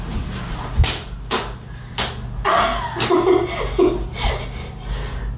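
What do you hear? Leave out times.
Hand claps and hand slaps from two people running a hand-clapping handshake routine: sharp slaps and claps in a quick, uneven rhythm.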